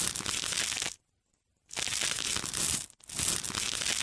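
Crackly, crinkling scraping noise, dense with tiny clicks, heard in three bursts of about a second each with short silent gaps between. It is the sound of a knife scraping growths off the foot.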